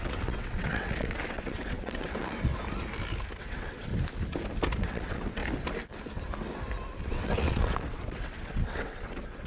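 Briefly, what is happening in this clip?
Mountain bike descending a dirt forest trail: wind buffeting the camera microphone, with tyre noise and the bike's frame and parts rattling and knocking over bumps.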